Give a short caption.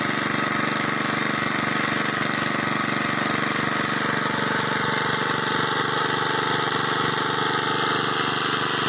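A small engine running steadily at an even speed.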